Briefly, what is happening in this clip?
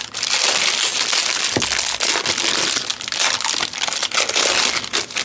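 Trading-card pack wrappers crinkling and tearing as packs are opened by hand, in irregular rustling bursts with short pauses.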